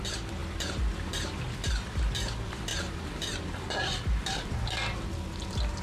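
Garlic, kencur and curly red chillies sizzling in hot oil in a steel wok, stirred with a metal spatula that scrapes the pan in repeated strokes, a few a second.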